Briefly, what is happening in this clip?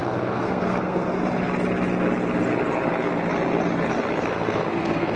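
Mil Mi-17 transport helicopter running on the ground with its rotor turning: a steady drone over a low hum.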